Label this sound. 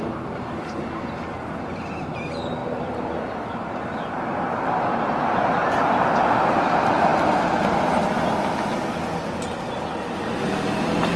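traffic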